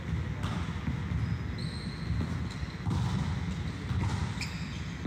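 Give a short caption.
Volleyballs being struck during serve-receive drills.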